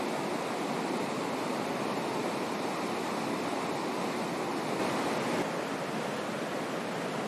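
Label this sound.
train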